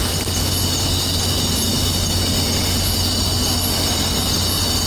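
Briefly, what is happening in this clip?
Night insects, crickets, chirring in a steady high-pitched drone, with a steady low hum underneath.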